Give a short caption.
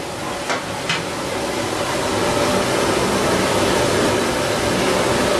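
Cauliflower pieces deep-frying in a kadai of hot oil: a loud, steady sizzle, with a few metal clinks from the long slotted skimmer against the pan and pot.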